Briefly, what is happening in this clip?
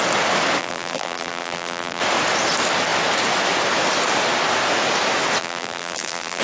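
Steady hiss of flowing river water and wind.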